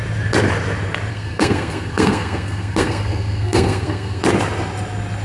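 Aerial fireworks bursting in a rapid series of about ten sharp bangs, roughly one every half second to second, each with a short echo trailing after it.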